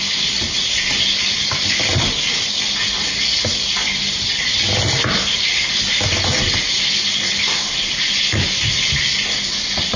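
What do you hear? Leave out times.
A cleaver chopping a large onion on a plastic cutting board.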